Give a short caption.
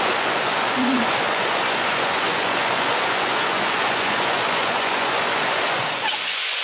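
River water rushing over rocks in shallow rapids, a steady even rush.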